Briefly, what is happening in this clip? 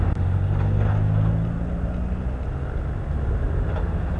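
Low rumble of approaching EMD GP38-2 diesel locomotives.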